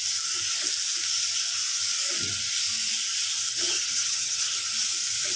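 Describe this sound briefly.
Marinated chicken pieces sizzling in a little hot oil in a non-stick kadhai, a steady hiss as the chicken gives off its juices. A silicone spatula stirs them, adding light scrapes and taps against the pan.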